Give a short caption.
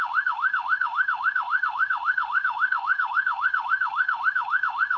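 Fire truck siren in a fast yelp.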